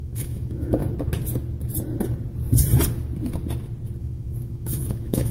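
Tarot cards being handled and shuffled by hand: faint, scattered rustles and soft taps, with one louder click about halfway through.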